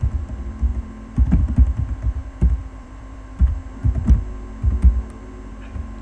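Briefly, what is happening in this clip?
Typing on a computer keyboard: irregular clusters of dull keystroke knocks over a steady electrical hum.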